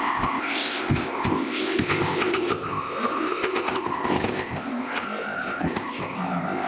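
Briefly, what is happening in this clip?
Two drift cars sliding in tandem, their engines revving up and down over and over as the throttle is worked, with tyres skidding and squealing throughout.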